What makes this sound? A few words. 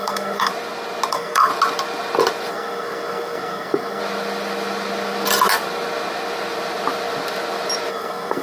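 plastic containers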